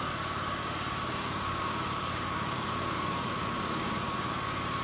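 Small generator engine running steadily on wood gas from a gasifier, with a constant high whine held over its even firing.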